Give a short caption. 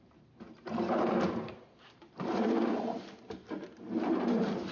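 Wooden cabinet doors and drawers being opened and closed by hand: a run of knocks and thuds in bursts, with short pauses between.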